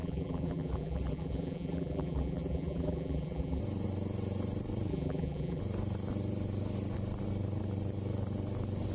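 Carbureted Kawasaki Ninja 250 parallel-twin engine running at a steady cruise, its engine note holding one even pitch with no revving or gear changes.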